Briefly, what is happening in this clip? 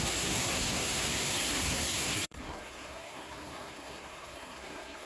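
Creek water rushing steadily down a stone-faced spillway into the stream, a loud, even rush.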